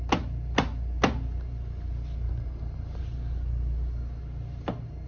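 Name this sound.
foot kicking metal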